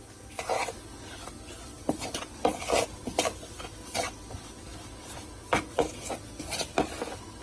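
A utensil stirring rice flour, tapioca flour and hot water together in a bowl: irregular scraping strokes with knocks against the bowl, a few of them sharper and louder.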